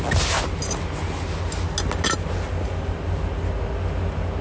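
Steady low rumble inside a car's cabin, with a short burst of noise just after the start and a few sharp clicks about two seconds in.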